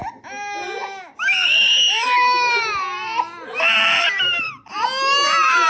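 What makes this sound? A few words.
baby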